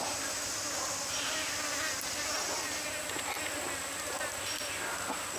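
Insects buzzing, with a steady high-pitched drone and a hiss in the first half, and a few faint sharp clicks, the clearest a little past the middle.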